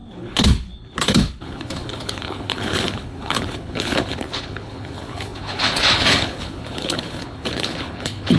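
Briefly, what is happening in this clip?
Hand staple gun snapping staples into wood framing at irregular intervals, with the crinkling rustle of Tyvek house wrap being handled and pressed flat between shots.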